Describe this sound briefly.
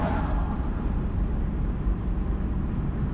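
Car engine and road noise heard from inside the car: a low, quiet idle while stopped.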